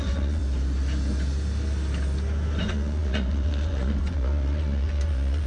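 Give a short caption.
Diesel engine and hydraulics of a boom-equipped forestry machine, heard from inside its cab: a steady, loud engine drone with hydraulic whines that shift in pitch as the boom works, and scattered knocks.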